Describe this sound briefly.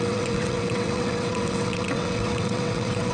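Steady machine hum with a constant tone, broken by scattered short clicks of a computer mouse as items are clicked and dragged.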